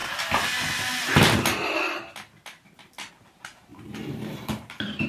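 A MiPosaur toy robot dinosaur knocked over on the floor: a clattering thud about one and a half seconds in, the loudest sound, then a few scattered light clicks and scrapes.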